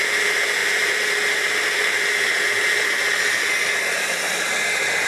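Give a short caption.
Small wand blender with a mini food-processor bowl running continuously and loud, a steady whine over a whirr, as it chops walnuts, parsley, garlic and olive oil into pesto.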